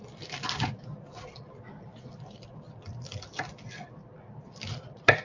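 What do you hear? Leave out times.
Knife roughly chopping cabbage on a wooden chopping board: irregular strokes with the crunch of the leaves and a few sharper knocks of the blade on the board, between spells of hands pushing the shreds together.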